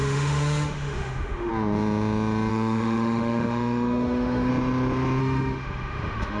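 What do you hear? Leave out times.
Mazda MX-5 NB's four-cylinder engine through a decat exhaust (catalytic converter removed), heard at the tailpipe while driving.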